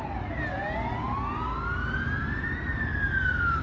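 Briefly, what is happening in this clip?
Emergency vehicle siren wailing, a slow tone sliding down, up, down and up again, over the rumble of road traffic.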